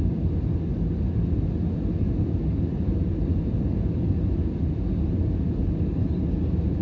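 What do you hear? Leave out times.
Airbus A320neo cabin noise on final approach, heard from a seat over the wing: a steady low rumble of the Pratt & Whitney PW1100G geared turbofan engines and the airflow past the airframe.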